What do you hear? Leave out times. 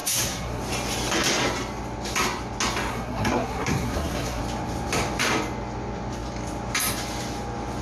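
Sheet-metal front grille of a Sanyo commercial display fridge being handled and fitted back over the machine compartment: a string of about a dozen clanks and knocks.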